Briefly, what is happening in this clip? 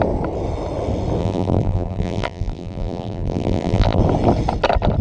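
BMX bike tyres rolling on the concrete of a skatepark, a steady rumble that swells and fades.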